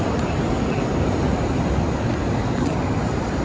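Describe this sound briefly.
A steady low rumbling outdoor noise with no distinct events.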